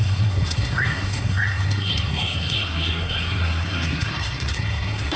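Street background: a steady low hum, with two short rising chirps about half a second in, a rapid trilling tone shortly after, and a single sharp click near the end.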